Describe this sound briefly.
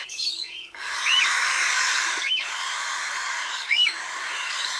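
Cockatiel nestlings begging: a steady raspy, hissing chorus that breaks off briefly now and then.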